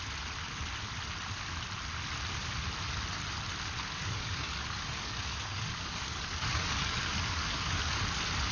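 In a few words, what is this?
waterfall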